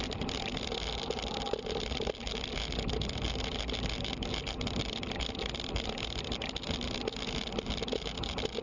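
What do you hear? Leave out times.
Mountain bike riding over a loose gravel track: tyres crunching on stones, steady wind rumble on the microphone and a constant stream of small rattles and clicks from the bike on the rough surface.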